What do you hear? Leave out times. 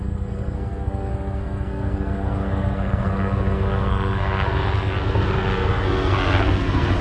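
Helicopter flying low overhead.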